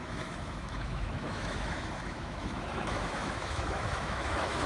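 Steady wind rumble on the microphone over the rush and lapping of river water around a boat, with no distinct events.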